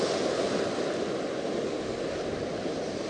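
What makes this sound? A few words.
surf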